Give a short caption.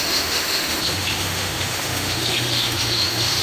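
Steady rain falling on a pond, with repeated high-pitched chirping trills from wildlife.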